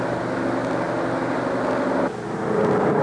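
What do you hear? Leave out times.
Lockheed Super Constellation's four radial piston engines running at takeoff power during the takeoff roll, a steady hum.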